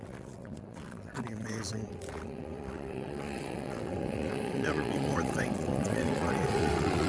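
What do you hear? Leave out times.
Outdoor background noise with a motor vehicle's engine.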